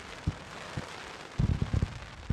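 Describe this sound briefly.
Mascletà fireworks going off in quick succession: sharp bangs of shells and salutes bursting over a dense crackle.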